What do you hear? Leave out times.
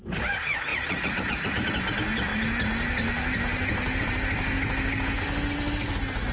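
Case 188 four-cylinder diesel engine of a 1968 Case 580CK being started.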